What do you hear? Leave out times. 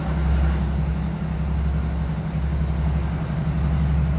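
Inside the carriage of a moving British Rail Class 156 diesel multiple unit: the steady low drone of the underfloor six-cylinder Cummins diesel engine together with running noise.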